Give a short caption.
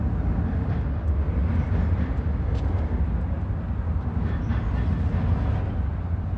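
Double-stack intermodal freight train rolling past with a steady low rumble of steel wheels on rail.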